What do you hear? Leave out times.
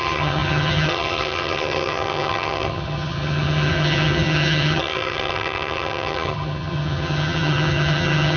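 Air horn of a BNSF SD70MACe diesel locomotive, sounded again and again in long blasts with a few short ones. A low rumble from the approaching locomotives comes through between the blasts.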